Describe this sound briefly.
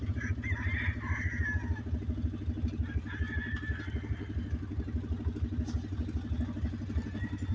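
Game roosters crowing several times, one after another, over the steady running of the ride-on vehicle's small engine.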